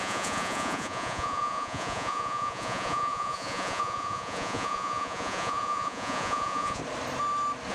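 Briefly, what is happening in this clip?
Flash-butt rail welding truck running steadily.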